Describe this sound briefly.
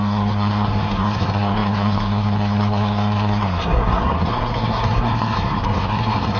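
A vehicle engine running steadily on the move, over a steady rush of wind and road noise.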